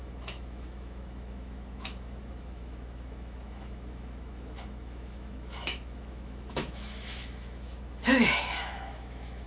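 Scissors snipping through a football jersey's fabric: several separate sharp snips spaced roughly a second apart. Near the end comes one brief louder sound with a falling pitch.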